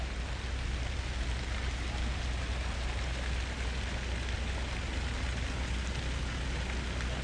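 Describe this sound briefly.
Steady city street ambience: a rushing, rain-like hiss over a low traffic rumble.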